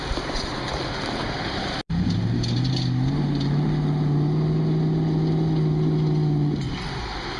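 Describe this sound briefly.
A lifted 4x4 SUV's engine revving as it crawls up a steep rutted dirt climb. The pitch rises and falls in repeated pulls, with rough low rumbling in between.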